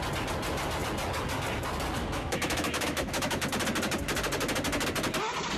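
Tuned Toyota Supra 2JZ inline-six exhausts firing a rapid string of loud pops and bangs, like machine-gun fire. The bangs come quicker and denser about halfway through.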